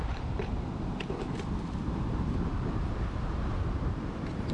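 Steady wind rumble on the microphone, with a few faint clicks of fishing-harness straps and clips being fastened to a big reel.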